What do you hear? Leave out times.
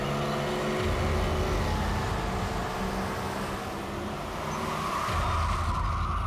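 An SUV drives in over a dirt yard.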